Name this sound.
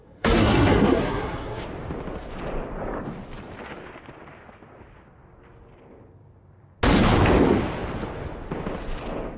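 rifle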